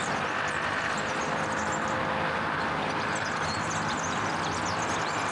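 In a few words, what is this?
engine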